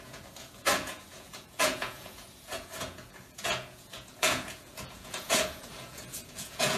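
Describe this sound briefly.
Tin snips cutting through the sheet steel of a black stovepipe, trimming it to length.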